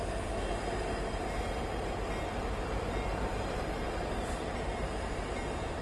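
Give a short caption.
Diesel locomotives rolling slowly around a curve, engines rumbling under a high steady squeal from the wheels on the curved rail, growing quieter as they move off.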